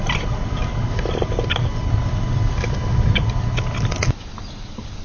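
Light crackling and small clicks of sticky tape being handled and pressed onto a small hinge, over a steady low hum; the sounds cut off sharply about four seconds in.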